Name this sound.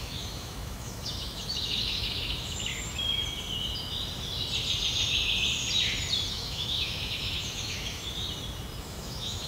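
songbird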